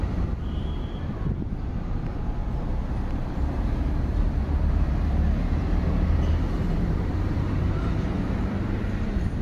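Road traffic noise dominated by the low rumble of a motor vehicle's engine, swelling in the middle and easing off near the end.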